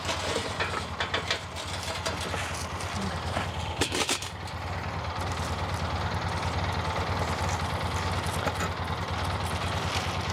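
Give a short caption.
An engine running steadily at idle, with occasional sharp metal clinks as hot charcoal briquettes are set onto a cast-iron Dutch oven lid with tongs.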